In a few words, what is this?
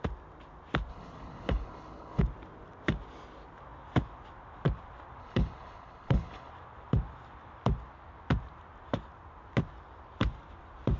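tamping bar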